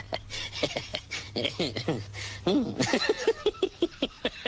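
Laughter: chuckling and snickering in quick pulses, with falling, drawn-out laughs about two seconds in and a rapid run of short laughs after that.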